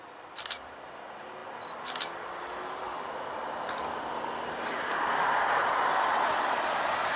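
Rushing vehicle noise that builds to a peak about five and a half seconds in and then eases slightly, with a few sharp clicks in the first half.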